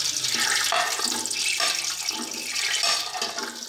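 Hot oil sizzling in a steel pot as dry fruits (almonds, pistachios, raisins) are tipped in, with three sharp clatters about a second apart. The sizzle dies down near the end.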